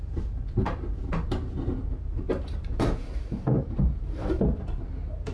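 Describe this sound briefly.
Irregular knocks, taps and clatter of a rusty steel lawn mower handle tube and small metal parts being handled and set down on a wooden workbench, with a utility knife cutting at the handle's old rubber grip.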